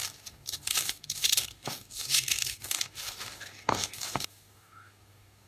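Knife cutting through crisp raw cabbage leaves held in the hand, a quick irregular series of crunching cuts that stops about four seconds in.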